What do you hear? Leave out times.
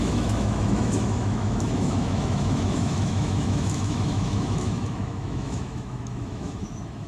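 Freight train's diesel locomotives passing close by, engines running with a steady low drone over the rumble of wheels on the rails.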